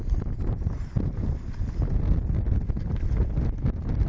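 Strong wind buffeting the microphone, a loud, gusty rush with irregular thumps.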